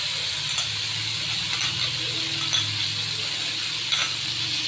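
A slotted metal spoon clinks and scrapes a few times as it scoops solid desi ghee from a glass bowl into an aluminium karahi. Under it, a faint steady sizzle comes from the ghee melting in the hot pan.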